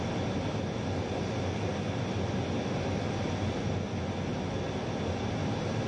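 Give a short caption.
Steady in-cockpit noise of an A-10 in flight, a constant rush of airflow and jet-engine noise with a few faint steady whining tones through it.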